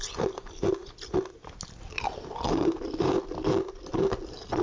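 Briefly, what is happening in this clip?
Close-miked crunching and chewing of frosty blue ice pieces: a fast run of crisp, sharp crunches as the ice is bitten and ground between the teeth, with only brief lulls.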